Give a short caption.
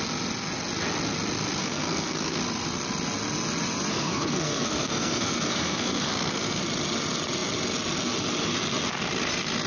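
Laser engraving machine running steadily while engraving acrylic: an even mechanical whir and hiss.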